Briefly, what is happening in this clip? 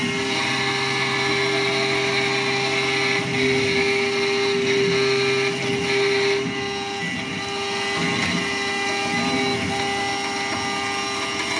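Langmuir Systems MR-1 gantry CNC mill's spindle at 8,000 rpm driving an end mill through a full-width slot in aluminum: a steady, high machining whine.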